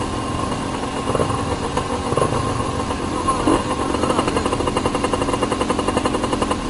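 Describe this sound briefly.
Off-road trail motorcycle engine running at steady revs, with a few short knocks.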